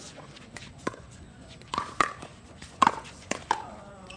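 Pickleball paddles striking a hard plastic pickleball in a rally: a string of sharp pocks, several in quick succession from about two seconds in. A player's voice is heard briefly near the end.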